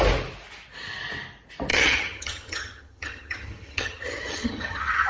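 A few sharp taps: two loud ones about a second and a half apart, then several softer ones.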